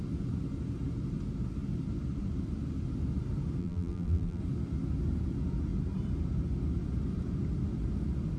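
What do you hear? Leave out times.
Steady low rumble of cabin noise inside a Boeing 737-800 airliner on its approach to landing, from its CFM56-7B engines and the air rushing past the fuselage, heard from a window seat over the wing.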